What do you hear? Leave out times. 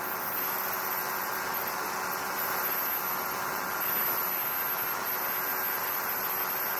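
Engine and propeller of a Challenger II ultralight aircraft running steadily in flight, with wind rushing over the microphone.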